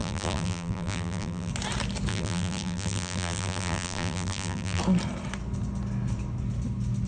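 Plastic zipper-lock bag crinkling and rustling as it is handled and pulled open, a dense crackle that eases off about five and a half seconds in.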